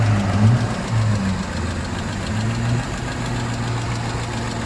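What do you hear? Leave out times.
BMW 520i (E60) N43 four-cylinder petrol engine idling steadily, heard from above with the bonnet open.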